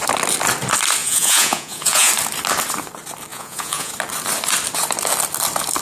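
Yellow manila paper envelope being torn open by hand, its paper crinkling and rustling. The louder rips and crinkles come in the first three seconds, with softer rustling after.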